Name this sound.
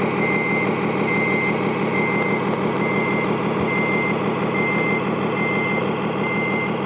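RC truck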